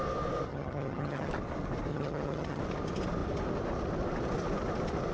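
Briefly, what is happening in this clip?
Electric dirt bike's MG160A 12 kW motor whining as it is ridden, over a steady rushing noise.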